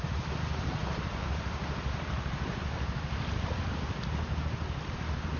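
Wind buffeting the microphone as a steady low rumble, over the wash of small waves in shallow sea.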